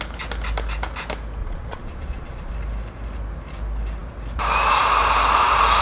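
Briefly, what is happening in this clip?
A brush scrubbing a corroded circuit board, a quick run of scratchy strokes.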